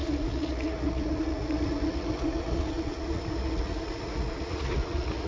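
Wind buffeting the microphone of a personal electric vehicle riding down a road. The wind rumble is loudest. Over it runs a steady electric motor whine with a few overtones.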